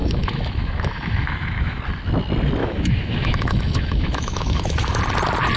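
Enduro mountain bike descending a rough trail at speed: the riding wind buffets the action camera's microphone with a low rumble, while the bike rattles and knocks over the ground without pause. The rushing noise grows louder and hissier about four seconds in.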